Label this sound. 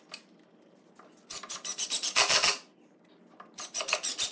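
cordless drill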